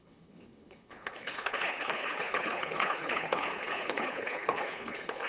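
An audience breaks into applause about half a second in, many hands clapping together.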